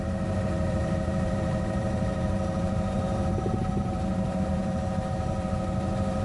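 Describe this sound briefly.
Helicopter in level flight heard from inside the cabin: a loud, steady drone of engine and rotor with several steady whining tones over it.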